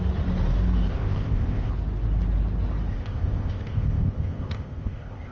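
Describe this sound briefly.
Street traffic heard from an open horse-drawn carriage: steady road noise over a low rumble.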